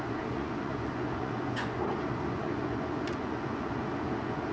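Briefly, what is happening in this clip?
Inside a Taiwan Railways TEMU2000 Puyuma electric multiple unit moving slowly through a station: a steady low running rumble and hum of the car.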